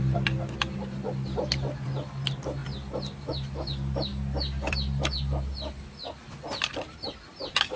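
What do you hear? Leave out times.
Chopsticks and a metal spoon clicking against a metal tray as someone eats.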